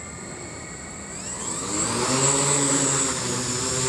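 OFM GQuad-8 octacopter's eight motors and propellers spinning up with a rising whine as it lifts off. It then settles into a steady, louder hum as it hovers low with no payload.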